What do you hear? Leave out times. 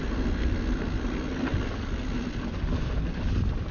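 Wind buffeting the microphone as a mountain bike rolls over a dirt trail, with a steady low rumble and scattered small rattles and clicks.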